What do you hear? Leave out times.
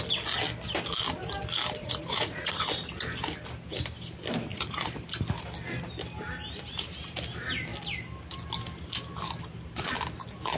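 Close-up eating sounds: crab shells crunching and cracking between the teeth, with chewing. The crunches come as irregular sharp clicks.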